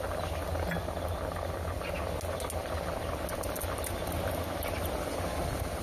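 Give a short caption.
Rice and water simmering in a pot: a quiet, steady bubbling with scattered small pops and ticks.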